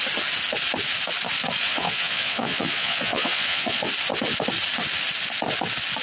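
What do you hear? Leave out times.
Fireworks firing: a rapid, uneven barrage of pops and bangs over a continuous crackling hiss.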